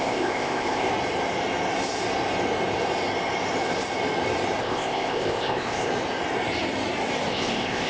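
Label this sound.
gas torch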